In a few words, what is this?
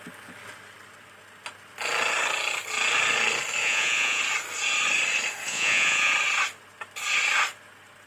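wood lathe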